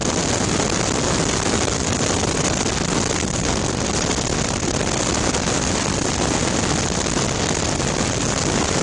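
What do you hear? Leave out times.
Steady wind rush over a helmet-mounted microphone, with a 2019 Suzuki V-Strom 650's V-twin engine running underneath at a constant cruising speed.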